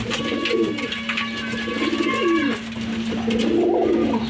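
Parwazi pigeons cooing in a loft, three or so low coo phrases one after another, over a steady low hum.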